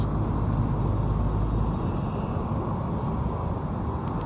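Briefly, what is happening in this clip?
Steady city road traffic heard from the pavement, an even wash of passing vehicles.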